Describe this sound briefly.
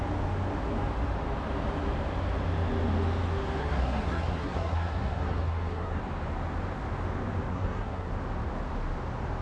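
Steady road noise of a car driving on a city street: a continuous low rumble of tyres and engine, with a faint hum that comes and goes.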